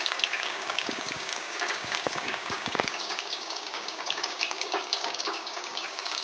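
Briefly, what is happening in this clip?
Chicken pakoras deep-frying in hot oil in a steel karahi, a steady crackling sizzle with many small pops. A slotted steel spatula stirs and turns them, scraping and clicking against the pan.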